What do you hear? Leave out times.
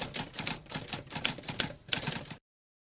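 Mechanical typewriter keys clacking in a rapid run of keystrokes.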